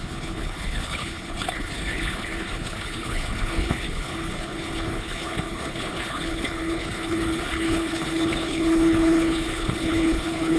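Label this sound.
chairlift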